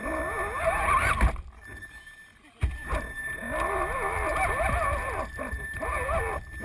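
Motor and drivetrain of an RC rock crawler whining in two spells, the pitch rising and falling with the throttle, over a low rumble. A sharp knock comes about three seconds in, as the second spell begins.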